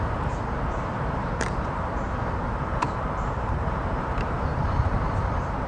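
Steady rolling rumble of a double-stack intermodal freight train's last well cars passing away along the track, with two sharp clicks, the second about three seconds in the louder.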